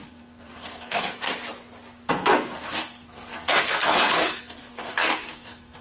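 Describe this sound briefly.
Brown paper packaging rustling and crinkling in irregular bursts as an office chair's gas-lift cylinder is unwrapped by hand, over a faint steady hum.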